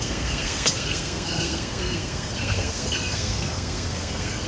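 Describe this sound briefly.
Outdoor ambience.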